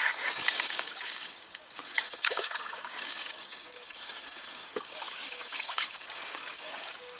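A hooked carp splashing and thrashing at the surface among the reeds as it is played in, with scattered sharp clicks. A steady high-pitched whine runs underneath throughout.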